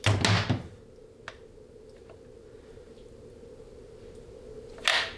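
Wrench tightening the band-adjustment lock nut on a Ford C6 transmission case to 40 ft-lb: a few quick light clicks, then a louder metallic thunk just under half a second in. Another single sharp knock comes about four and a half seconds in, over a faint steady hum.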